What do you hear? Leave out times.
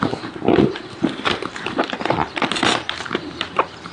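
Cabbage leaves and vegetables being pressed by hand into a large plastic jar: irregular crunching and crackling of the leaves and crinkling clicks from the plastic.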